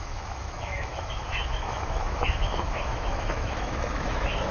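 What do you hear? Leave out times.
Outdoor ambience.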